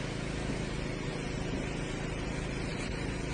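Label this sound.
rumble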